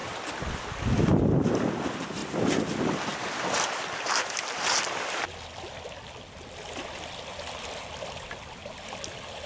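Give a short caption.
Small waves washing onto a rocky shore.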